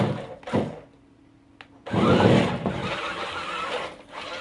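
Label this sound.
toy car motor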